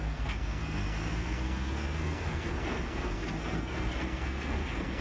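Heavy diesel truck engines running hard under load: a flatbed truck is towing a log-laden truck out of deep mud on a chain. A steady, loud low rumble.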